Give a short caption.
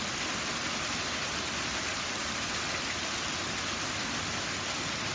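Heavy rain falling steadily on a lawn, paved path and wet wooden deck, with scattered drops pattering nearby.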